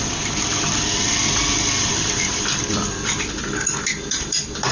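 Sewing machine running steadily as it sews a second line of stitching along a seam. In the last second or so come about six sharp clicks in quick succession.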